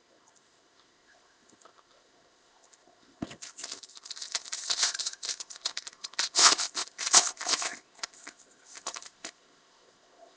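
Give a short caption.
Foil trading-card pack wrappers crinkling and tearing as packs are ripped open by hand.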